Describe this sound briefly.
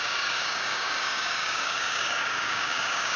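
Electric buffer running steadily at speed with a high whine, its pad polishing a truck grill shell that has been stripped of its anodizing; the pitch wavers slightly.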